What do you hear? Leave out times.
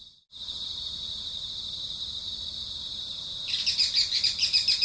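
Outdoor ambience.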